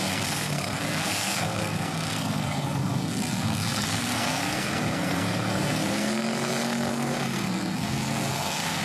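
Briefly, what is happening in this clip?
Several V8 engines of full-size demolition derby cars revving up and down, overlapping, with thuds of car bodies ramming each other and tyres spinning in the dirt.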